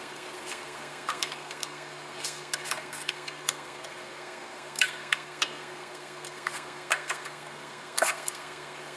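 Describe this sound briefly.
Irregular sharp metal clicks and taps from a speed wrench and socket turning the transmission pan bolts as they are snugged up, over a steady low hum.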